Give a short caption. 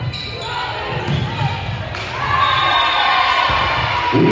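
Spectators' voices in a gym, with a volleyball bouncing on the hardwood court and a few sharp hits.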